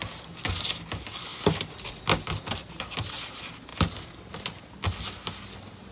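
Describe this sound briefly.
Homemade stickers covered in clear packing tape being handled and stacked on a tabletop.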